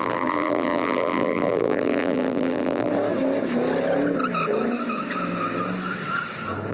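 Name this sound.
car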